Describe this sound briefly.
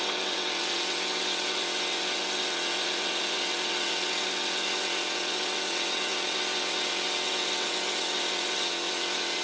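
Air compressor running steadily, feeding the spray gun: a constant motor hum with a hiss that does not change.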